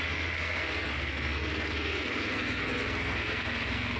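A vehicle engine idling steadily close by, over the even hiss of heavy rain.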